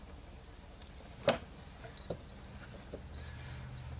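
Soap being cut and handled on a wooden wire soap cutter: one sharp click about one and a half seconds in, then a couple of lighter taps, over a steady low hum.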